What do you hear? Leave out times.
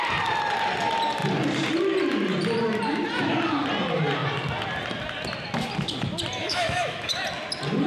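Live court sound of a basketball game: players and spectators shouting without clear words, over repeated knocks of the ball bouncing on the hardwood floor.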